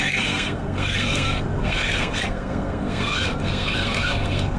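Spinning reel being cranked in about six short bursts, its whirr rising and falling in pitch with each turn of the handle, as a small fish is reeled in.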